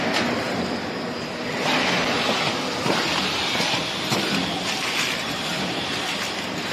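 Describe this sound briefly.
Automatic cartoning machine for 12-colour plasticine running.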